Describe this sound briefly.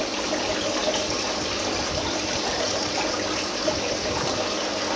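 Submersible aquarium pump running, water trickling and splashing steadily into the tank with a low steady hum.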